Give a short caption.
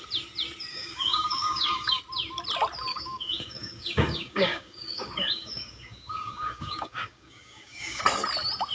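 Small birds chirping over and over with quick, high notes that drop in pitch.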